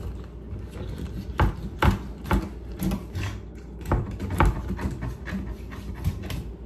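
Fillet knife riding down a mackerel's backbone on a wooden cutting board, with irregular clicks and short scrapes as the blade crunches over the vertebrae and knocks the board.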